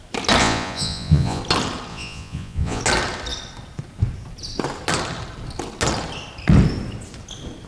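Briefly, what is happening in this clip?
Squash rally.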